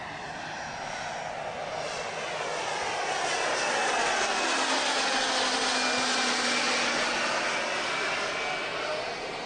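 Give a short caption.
Two radio-controlled Embraer EMB 312 Tucano scale models with turboprop engines flying past in formation.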